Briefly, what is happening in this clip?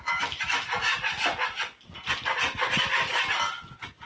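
Steel putty knife scraping old decorative putty off a painted wall: a rasping scrape in three bouts with short breaks between them.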